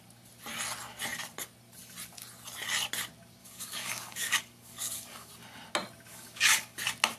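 A spoon stirring and scraping flour into a wet dough mix in a glass bowl, a string of soft, irregular rasping strokes with a sharper tap against the bowl about six seconds in.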